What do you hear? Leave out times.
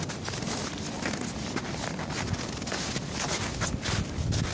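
Footsteps in snow.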